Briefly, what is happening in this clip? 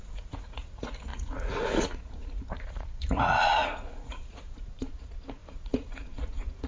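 A person eating noodles in beef bone soup close to the microphone.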